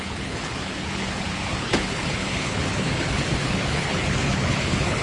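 Steady rushing air of a Boeing 777-200 airliner cabin's air-conditioning and ventilation, with a single sharp click about two seconds in and a low rumble swelling slightly toward the end.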